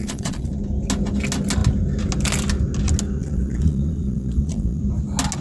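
Scattered light clicks and rattles of a fishing lure and hook being handled while a small fish is worked off the hook, over a steady low hum.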